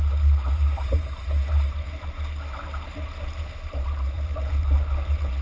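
Wind buffeting the microphone of a camera on a sailboat under sail, a strong uneven rumble, over the steady hiss and splash of water rushing along the J/80's hull. A couple of faint knocks come in the first second or so.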